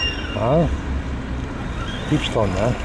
the pilot explains some details about the control cars